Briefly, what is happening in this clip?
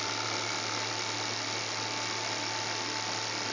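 Cine film projector running steadily: a continuous mechanical whir over a constant low hum.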